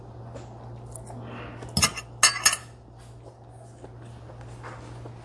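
Metal fork clinking and scraping against a glass food container while she eats, with three sharp clinks close together a little over one and a half seconds in, over a steady low hum.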